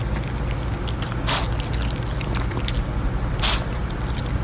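Toy poodle eating soft chopped vegetables off a plate: faint wet chewing and licking, with two short, louder smacks, about one and a half seconds in and again about two seconds later.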